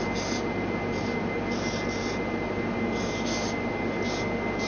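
Felt-tip marker drawing on flip-chart paper: a series of faint, short, scratchy strokes in quick irregular groups, over faint room tone.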